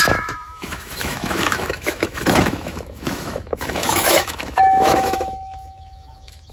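Metal drink cans knocking together as they are handled and set down. The first knock has a short metallic ring, and a later knock leaves one clear ringing note that fades over about two seconds. Between them comes rustling and knocking of tent groundsheet and clothing, with a sharp knock near the middle.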